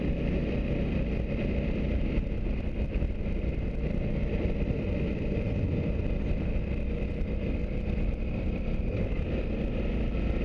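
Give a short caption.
A motorcycle cruising at a steady speed: its engine running evenly, mixed with wind and road noise.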